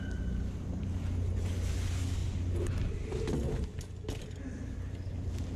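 Wind rushing over the microphone of a camera riding along on a BMX bike rolling across a concrete court, a steady low rumble, with a few sharp knocks in the middle.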